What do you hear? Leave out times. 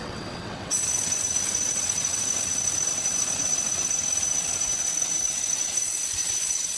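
Steam train sound: a steam locomotive's steady rushing hiss.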